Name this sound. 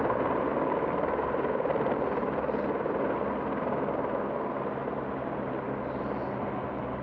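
helicopter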